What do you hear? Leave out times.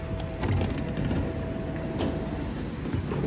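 Electric sliding door of a double-deck regional passenger train opening after its push button is pressed.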